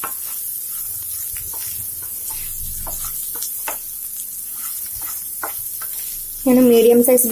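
Diced beetroot and carrot frying in oil in a non-stick pan: a low, steady sizzle with scattered scrapes and taps as a wooden spatula stirs the vegetables.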